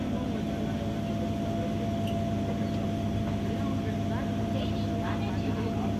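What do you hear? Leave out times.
A moving train heard from inside the coach.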